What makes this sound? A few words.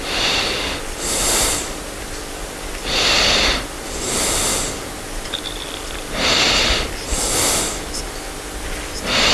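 breathing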